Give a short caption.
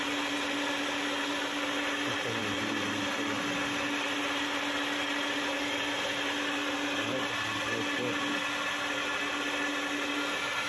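Electric stainless-steel meat grinder running steadily as it grinds raw meat, its motor giving a constant hum with one steady tone.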